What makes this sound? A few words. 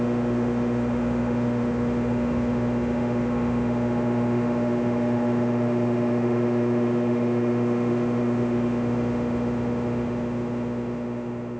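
hum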